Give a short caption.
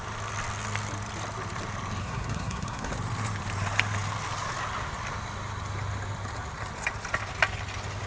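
Mountain bikes rolling down a dirt track, with a few sharp clicks and rattles from the bikes, over a steady low hum.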